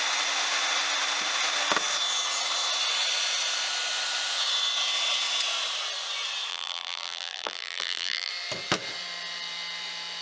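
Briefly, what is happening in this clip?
Electric heat gun blowing steadily on high, melting the glue under a wooden glue block.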